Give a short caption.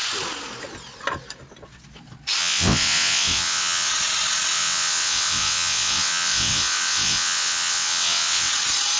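Angle grinder grinding down the rough steel rail of a bench vice stand to clean it up: a steady high whine with uneven rasping where the disc bites the metal.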